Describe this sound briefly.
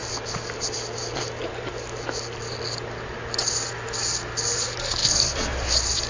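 Close-miked eating sounds: wet chewing and smacking of a mouthful of spicy beef rib meat, coming in irregular bursts.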